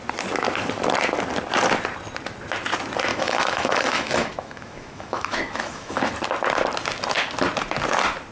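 Christmas wrapping paper crinkling as a Siberian husky noses and paws at a wrapped present, in irregular clusters of crackles with a short lull about four and a half seconds in.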